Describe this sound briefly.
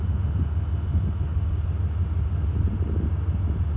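JR Freight DF200 diesel-electric locomotive's engine running with a loud, steady low drone.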